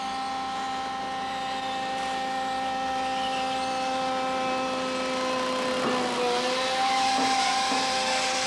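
Hydraulic power unit of a TDM-20 tire compactor whining steadily as its cylinder compresses a stack of 20 car tires. The pitch dips briefly about two-thirds of the way through, and a hiss grows louder near the end as the compaction goes on.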